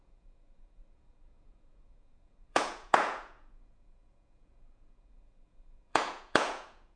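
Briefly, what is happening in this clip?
Hand claps with cupped palms, in pairs.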